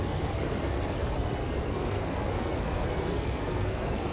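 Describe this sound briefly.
Steady rushing of a mountain creek and its waterfall in a narrow rock gorge, an even, unbroken wash of water noise.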